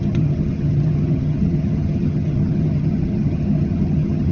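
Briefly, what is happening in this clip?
Steady low rumble and hum inside the cabin of a Boeing 737-800 on the ground.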